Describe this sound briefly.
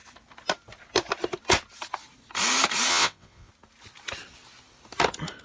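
Hard plastic clicks and clatter of cordless power-tool battery packs and tools being handled.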